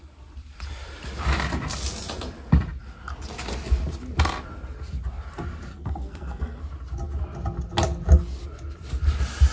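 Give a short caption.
Small scattered clicks, taps and scrapes of screws and a plastic shower-tray waste ring being handled as the clamping screws are started.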